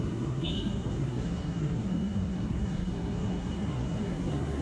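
Motorcycle riding in city traffic: a steady engine and wind rumble on the bike-mounted camera. A short high-pitched tone sounds about half a second in.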